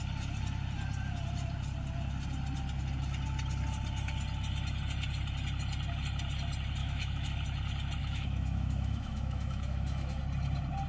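John Deere tractor's diesel engine running steadily as it pulls a baler through paddy stubble. A higher hiss in the sound drops away about eight seconds in.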